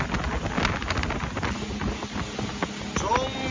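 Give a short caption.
Boat engine running under way, with water rushing past the hull and wind on the microphone.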